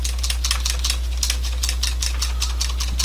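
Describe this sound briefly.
Typing on a computer keyboard: a couple of lone clicks.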